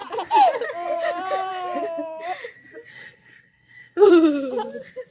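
A baby laughing in long, high-pitched vocal sounds, then a pause and a short falling vocal sound about three and a half seconds in.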